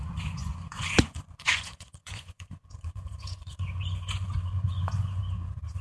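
Footsteps of someone walking on grass and a dirt path, at a steady pace, with a steady low rumble underneath. There are two louder knocks about a second in.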